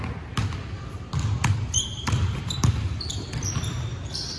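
Basketball bouncing on a hardwood gym floor, a run of dribbles at about two a second, with short high sneaker squeaks on the court in the second half.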